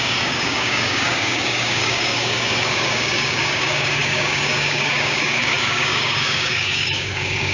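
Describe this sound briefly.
Automatic aluminium corner-cleat cutting saw running, its circular blades spinning and cutting aluminium extrusion into corner keys.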